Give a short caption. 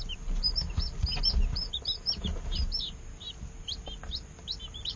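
Several day-old chicks peeping almost without pause.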